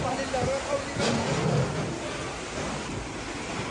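Indistinct voices over steady background noise, with a single sharp knock about a second in.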